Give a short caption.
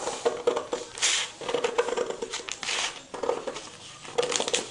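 Scissors cutting through a folded sheet of lined paper along a curved line: a steady series of irregular snips with paper rustling.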